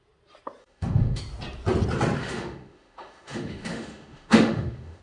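A glass-paned metal-framed door rattling and knocking as a wolf works at it and pushes it open: a run of clattering knocks, the sharpest and loudest about four and a half seconds in.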